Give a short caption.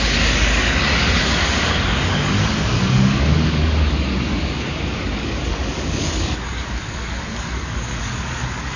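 Street traffic on wet roads: the hiss and engine rumble of passing cars and buses, changing abruptly a few times.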